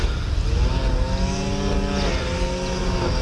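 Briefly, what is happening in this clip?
An engine running.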